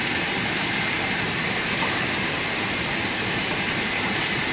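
Steady airliner cabin noise inside a Boeing 747-8: an even rushing hiss of air and machinery, with a faint steady high tone running through it.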